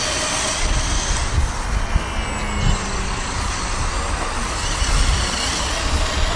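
Wind buffeting the microphone in an uneven low rumble, with the faint whine of a radio-controlled model airplane's motor overhead, its pitch sliding as the plane passes.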